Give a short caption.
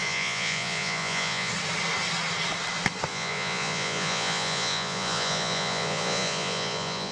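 An F-16 Block 52+'s Pratt & Whitney F100 turbofan running as the jet rolls along the runway.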